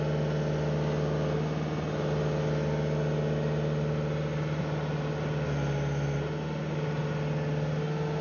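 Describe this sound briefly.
2010 Bobcat S250 skid steer's turbo-diesel engine running steadily at working throttle while the machine drives and its loader arms are lowered, a constant low hum with steady higher tones over it.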